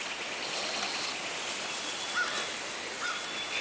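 Outdoor summer background of insects: a rapid high trill in the first second, then a fainter steady buzz, with two brief faint chirps in the second half.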